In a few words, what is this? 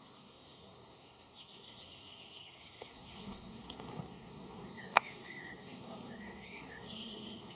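birds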